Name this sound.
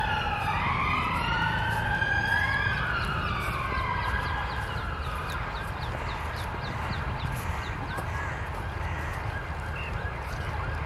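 siren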